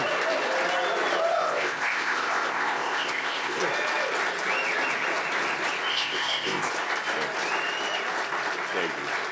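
Audience applauding steadily, with voices calling out and whooping over the clapping; the applause eases slightly near the end.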